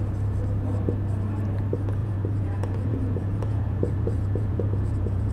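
Marker pen writing on a whiteboard: faint short scratching strokes, over a steady low electrical hum.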